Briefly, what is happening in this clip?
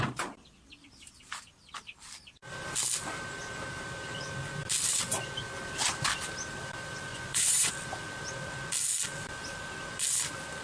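Electric motor of a homemade coconut grater running its V-belt pulley drive.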